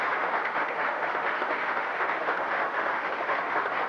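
An audience applauding steadily: dense clapping from many hands.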